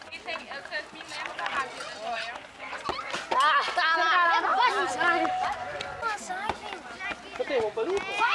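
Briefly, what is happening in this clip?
Children's voices calling and chattering during an outdoor street football game, with several voices overlapping.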